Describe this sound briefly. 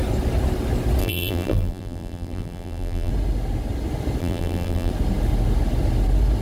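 Steady low rumble of a car driving, heard from inside.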